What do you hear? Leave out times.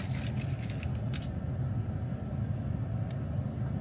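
Steady low rumble inside a stationary car with its engine idling, with a few light clicks from ice being stirred with a straw in a plastic cup.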